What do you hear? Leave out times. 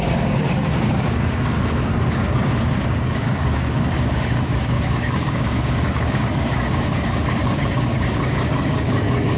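Modified muscle-car and lowered pickup engines idling and rumbling as the cars pull slowly away one after another.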